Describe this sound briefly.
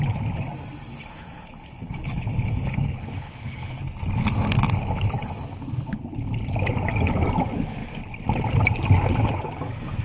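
Scuba diver breathing through a regulator underwater.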